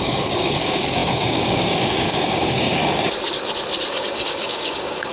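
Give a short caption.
Butter and chopped onions sizzling in a small camp pot on a canister backpacking stove, under the hiss of the burner.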